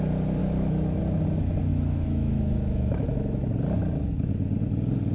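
Kasinski Mirage 250's V-twin engine running as the motorcycle is ridden. The engine note falls and then climbs again a little past halfway as the bike takes a corner.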